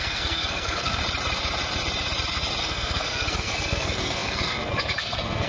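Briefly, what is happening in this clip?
Engine-driven homemade circular sawmill running steadily, its sound shifting abruptly a few times.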